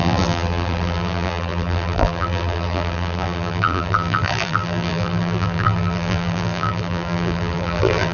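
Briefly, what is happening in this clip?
Asian elephants feeding on banana stems and cornstalks.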